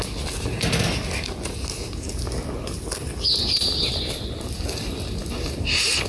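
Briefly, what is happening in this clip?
Horses walking on soft arena dirt: faint, muffled hoof falls with light rustling.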